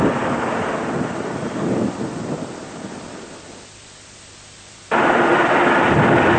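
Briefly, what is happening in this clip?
Engine of a fire-brigade ladder truck running steadily.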